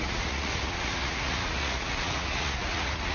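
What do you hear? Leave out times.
A 16-car Tokaido Shinkansen train passing through the station at speed, close by.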